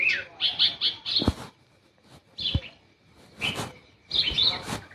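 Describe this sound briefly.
Small birds chirping in short calls and quick trills, with a plastic bag crinkling as a kitten tugs at it.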